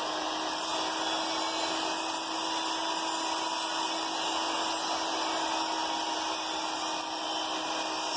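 An electric motor running steadily: an even hum with hiss, holding the same pitch throughout.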